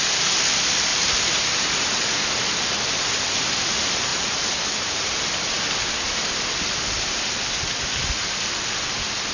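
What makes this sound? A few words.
hiss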